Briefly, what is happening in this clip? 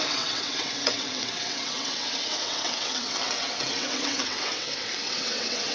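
Model tram power unit running along the track: an ex-Tenshodo twin-shafted motor with a flywheel driving both bogies through worm gears and a neoprene-tube flexible drive, giving a steady mechanical whirr with gear chatter that swells and eases a little as it goes.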